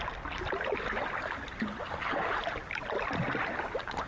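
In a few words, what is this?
kayak paddle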